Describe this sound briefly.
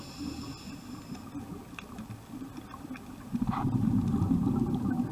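Scuba diver breathing through a regulator underwater.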